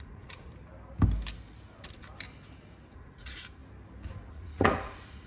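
Small metal parts and a screwdriver clicking and scraping while an RC car chassis is assembled by hand, with two louder knocks, one about a second in and one near the end.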